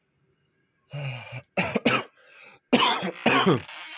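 A man coughing and clearing his throat in a run of short, harsh coughs, starting about a second in and loudest near the end; his voice is rough from a hangover.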